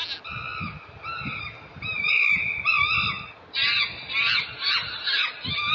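Chimpanzee calling: a series of high-pitched calls that break into a faster, louder run of screams about four seconds in.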